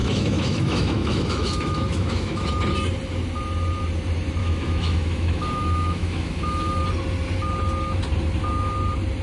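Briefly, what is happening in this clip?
Heavy diesel engines of loaded coal dump trucks and mining machines running with a steady low rumble.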